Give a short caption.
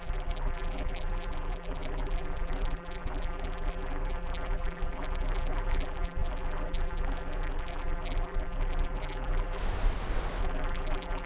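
Small waves breaking and washing up a sandy beach: a steady, even wash of surf with a constant low rumble underneath.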